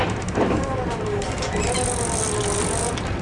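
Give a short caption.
Sport-fishing boat's engine running with a steady low drone.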